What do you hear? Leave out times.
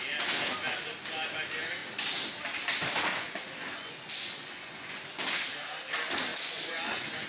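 Skateboards rolling and clacking on wooden ramps and ledges in a large hall, with repeated sharp board impacts from pops, grinds and landings. Underneath runs the steady chatter of a watching crowd.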